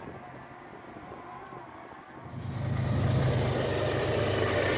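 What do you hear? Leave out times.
A train passing close by.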